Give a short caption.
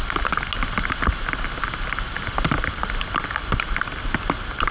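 Steady hiss of water spraying from a pond's aerating fountain.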